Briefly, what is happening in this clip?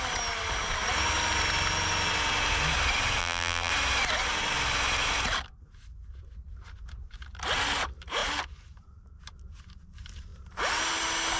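Electric drill boring out the hole of a broken stud in an exhaust manifold flange, enlarging it to tapping size for a new thread. A few short bursts.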